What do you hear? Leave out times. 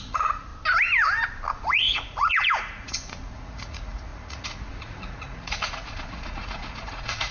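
Superb lyrebird singing in display.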